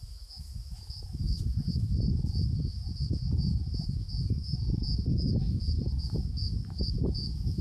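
High-pitched insect chorus trilling steadily, pulsing about three times a second, over a louder, uneven low rumble that grows about one and a half seconds in.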